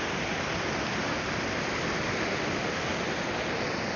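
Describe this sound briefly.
Water pouring over a long concrete canal weir and churning white in the channel below: a steady, unbroken rushing.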